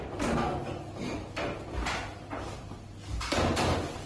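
Gloved hands kneading and pressing a crumbly mixture on a metal baking tray, the tray knocking and rattling on the table in irregular strokes, loudest near the end.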